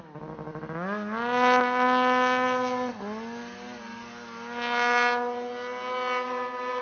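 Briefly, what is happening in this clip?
Polaris snowmobile engine revving under hard throttle in deep powder.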